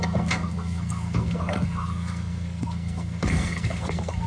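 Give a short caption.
Backyard chickens clucking over a steady low hum.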